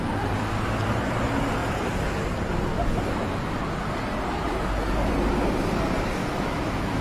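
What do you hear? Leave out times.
Busy city-street traffic noise: buses and cars running on a wet road, a steady dense noise.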